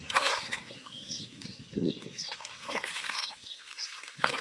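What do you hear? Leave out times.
A hooked pacu-type round fish splashing and thrashing at the water surface in several separate bursts as it is played in close to the bank.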